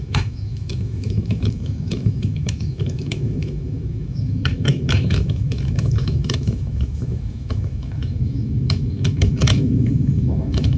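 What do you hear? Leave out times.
Irregular small clicks and taps of metal and plastic parts as a Kärcher K5 high-pressure pump is pressed together and its bolts are turned in by hand, over a steady low rumble.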